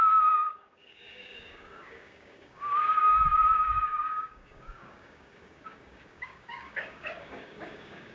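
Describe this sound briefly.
Two long, steady high-pitched tones.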